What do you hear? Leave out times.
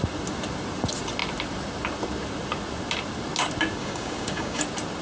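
Scattered light clicks and taps of a compression tester's hose adapter being handled in a spark plug well and threaded into the plug hole.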